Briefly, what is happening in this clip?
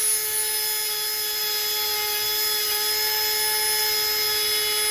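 Small electric power tool running at a steady speed with a constant whine, working tulsi wood for necklace beads.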